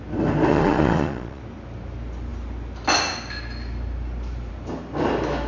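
Metal ladle and tableware clattering against a soup pot and dishes, with a sharp clink a little over two and a half seconds in, over a steady low hum.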